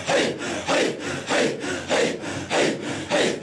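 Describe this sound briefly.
A circle of men chanting a Sufi hadra dhikr together.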